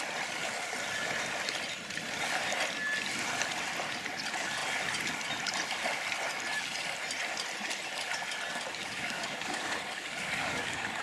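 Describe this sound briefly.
Choppy lake water lapping and splashing.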